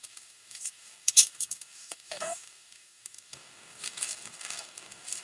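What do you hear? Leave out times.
An LCD monitor panel being taken apart with a screwdriver and by hand: light clicks and scrapes of screws, metal casing and plastic.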